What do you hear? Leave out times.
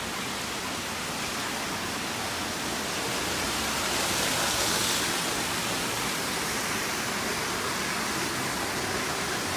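Steady rush of falling and splashing water, the outflow of a laboratory flume pouring through a V-notch weir.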